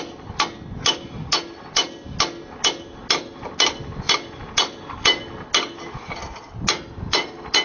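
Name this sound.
hammer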